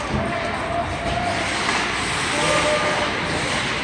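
Rink ambience during an ice hockey game: a steady wash of skates scraping across the ice, with faint wavering calls from players.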